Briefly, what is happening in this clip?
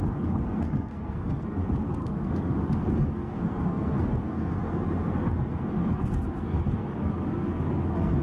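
Steady rumble of a car driving at road speed, tyre and engine noise heard from inside the cabin.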